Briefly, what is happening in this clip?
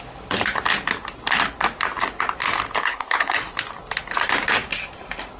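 Yellow Posca paint marker being shaken.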